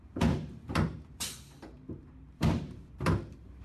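Dull knocks against a padded chiropractic table as the patient's legs are bent up and moved during a Nachlas test: four sharp knocks in two pairs, with a brief rustling rush between the first pair and the second.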